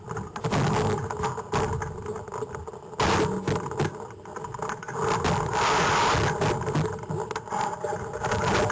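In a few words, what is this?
wind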